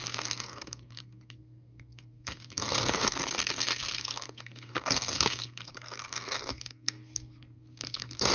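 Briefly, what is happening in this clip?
Crinkly plastic-foil sachets from a Miniverse mini food kit being handled and squeezed in the hand, crinkling in several short bursts with quiet pauses between them.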